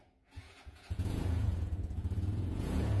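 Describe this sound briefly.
Small motorcycle engine kick-started.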